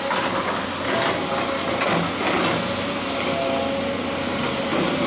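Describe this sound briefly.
Tracked hydraulic excavator working, its diesel engine running with a steady whine.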